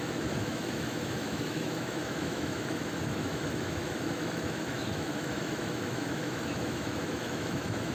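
Steady low background noise with no distinct events, a constant hum-like hiss such as room or fan noise picked up by the microphone.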